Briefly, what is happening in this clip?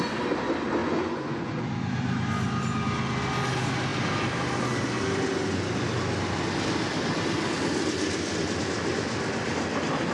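Canadian National freight train passing: the steady, loud noise of its cars' steel wheels running on the rails.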